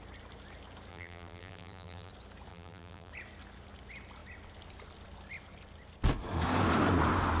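Birds chirping over a low steady hum, with twice a run of high chirps falling in pitch. About six seconds in, a sudden loud hit gives way to a car's engine rumble and rushing tyre noise as it pulls away.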